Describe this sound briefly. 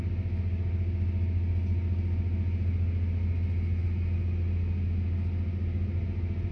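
Diesel engines of a Stadler GTW-D diesel-electric railcar running hard under heavy throttle, heard from the seat right against the power module, with the whine of its electric traction motors rising slowly as the train gathers speed.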